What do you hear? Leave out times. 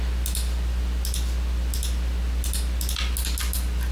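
Irregular clicks of a computer mouse, some in quick pairs, over a steady low electrical hum.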